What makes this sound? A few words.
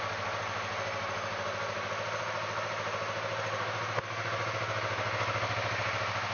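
motorcycle engine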